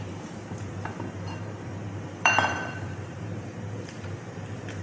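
Light clinks of a wire whisk against a glass mixing bowl, then about two and a half seconds in one loud clink with a short glassy ring, as an empty glass bowl is set down on the stone counter.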